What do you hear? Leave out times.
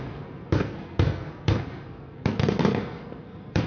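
Daytime fireworks.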